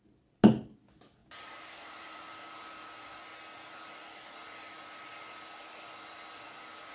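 A single sharp knock, then about a second later a steady whirring hum with a faint high whine starts up and runs on evenly, like a small appliance motor.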